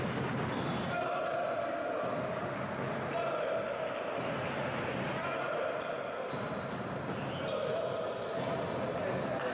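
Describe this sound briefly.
Live basketball game sound in a large hall: the ball dribbling on the hardwood court and sneakers squeaking as players move, over the steady murmur of indistinct voices from players and crowd.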